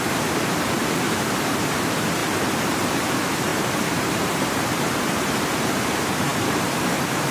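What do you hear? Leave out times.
Mountain creek rushing over a rocky, boulder-strewn bed: a steady, even rush of water.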